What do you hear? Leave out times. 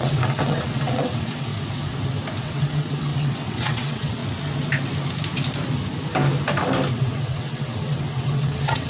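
Hot oil sizzling steadily around gram-flour-battered egg pakoras in a frying pan, with scattered sharp clinks of a metal slotted spoon as the pakoras are lifted out.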